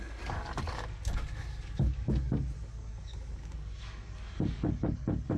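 Two bouts of quick knocking on a door, a few raps each, about a second apart in their groups of four or five, over a steady low rumble.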